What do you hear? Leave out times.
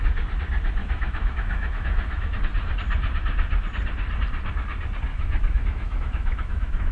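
Steam locomotive McCloud No. 18 running away into the distance with a steady low rumble and hiss.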